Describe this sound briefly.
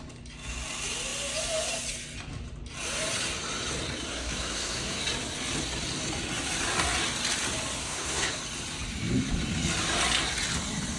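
Tyco HO-scale slot car running laps on plastic track: a steady whirring rattle of its small electric motor and gears.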